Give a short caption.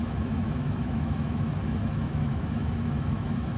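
A whole chicken simmering in sauce in a frying pan: a steady bubbling and sizzling, heaviest in the low end.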